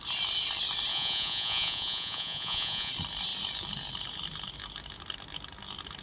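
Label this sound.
potentiometer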